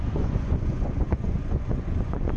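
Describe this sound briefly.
Wind buffeting the phone's microphone from a moving vehicle, over a steady road and traffic rumble. The noise is loud and dense throughout, heaviest in the low range.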